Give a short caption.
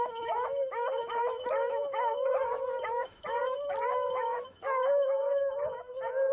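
A pack of beagles baying while running a rabbit.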